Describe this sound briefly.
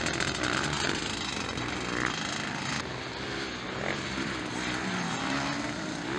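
Motocross dirt-bike engines revving hard and shifting as riders race past, the pitch climbing and dropping with each throttle change.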